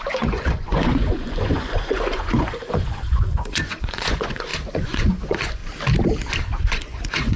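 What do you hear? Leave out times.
Water slapping and sloshing against the hull of a drifting boat, with many irregular sharp clicks and knocks.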